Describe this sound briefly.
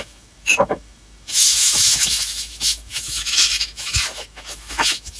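Sheets of colored paper being handled on a tabletop.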